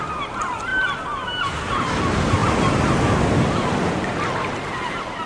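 A flock of birds calling: many short honking calls overlapping one another, over a steady low rush of surf.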